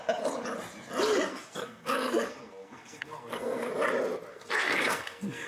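Yorkshire terrier growling with short barks as it is held on its back and tickled. The bursts come in uneven fits, loudest at the start and again from about four and a half seconds in.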